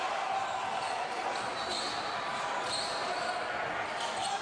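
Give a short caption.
Game sound from a basketball game in a gym: indistinct voices of players and spectators carrying through the hall, with a basketball bouncing on the hardwood floor.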